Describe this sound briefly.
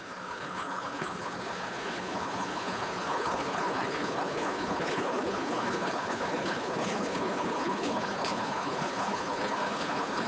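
Heritage diesel multiple unit running along the line, heard from the carriage window.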